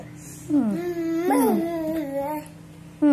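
A toddler vocalising: a long call with sliding, wavering pitch starting about half a second in and lasting nearly two seconds, then a short falling squeal near the end.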